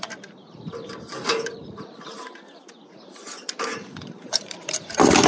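Light scraping strokes of a hand tool along the aluminium condenser fins of a Coleman Mach RV rooftop air conditioner as the bent fins are worked straight, a few separate strokes and small knocks, with a short loud rough rustle about five seconds in.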